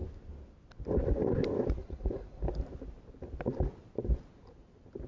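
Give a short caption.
Water sloshing and splashing around a camera at the surface while snorkelling, in irregular surges with scattered sharp knocks.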